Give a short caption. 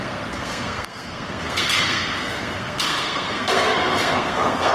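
A wheeled carcass cart rolling and rattling over a slatted concrete barn floor.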